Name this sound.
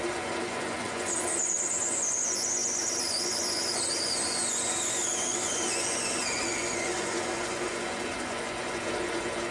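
lathe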